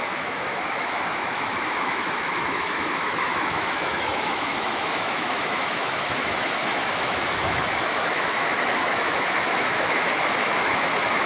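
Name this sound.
rain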